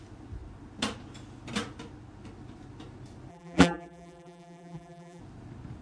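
A few sharp knocks and taps from hands handling things close to the microphone: a faint one about half a second in, two more shortly after, and the loudest about three and a half seconds in, over a low steady room hum.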